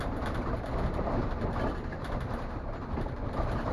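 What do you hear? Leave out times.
Tram running along a city street, heard from inside the driver's cab: a continuous rumble from the motor and the wheels on the rails, with steady rattling.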